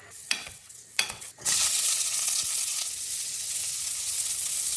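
Two sharp knocks about half a second and a second in, then asparagus spears sizzling steadily in a frying pan with butter, stopping just before the end.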